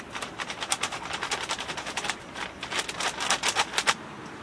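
Clear plastic bag crinkling and crackling in gloved hands as chives are taken out of it, a rapid irregular run of crackles that stops about four seconds in.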